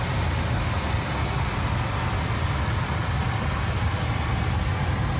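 Old Heil gas furnace running, a steady low hum under a rush of air from its blower. The owner says the blower fan was failing and not spinning fast enough.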